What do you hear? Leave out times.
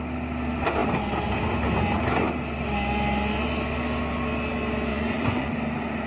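JCB crawler excavator's diesel engine running steadily while its bucket digs into a rocky hillside.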